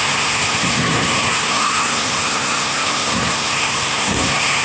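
Sliced onions sizzling gently in hot oil in an iron kadai, a steady low hiss as they slowly brown.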